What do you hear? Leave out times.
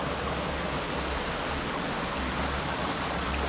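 Rushing water of a rocky creek and its small waterfall, a steady hiss.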